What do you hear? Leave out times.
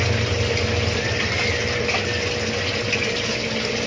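Aquarium filter pumps running: a steady low hum with water trickling and splashing continuously.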